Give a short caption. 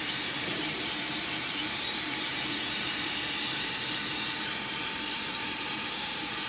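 Trumpf CNC laser cutting machine cutting 12 mm steel plate: a steady, loud hiss of the cutting jet and sparks, with a faint steady whine from the machine underneath.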